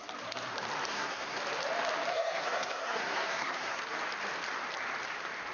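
Audience applause that swells up at once, peaks and then slowly eases off, with one long drawn-out cheer from a single voice about one and a half seconds in.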